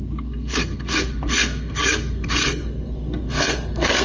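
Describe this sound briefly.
Lemon peel being zested on a stainless steel box grater.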